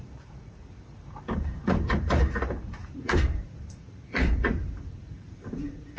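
Hard plastic clunks and scrapes as a Greenworks 60V battery pack is pushed and worked against the battery slot of a Powerworks 60V chainsaw: a quick run of knocks, then single sharp hits, the loudest about four seconds in. The battery's rails are too wide, so it will not seat.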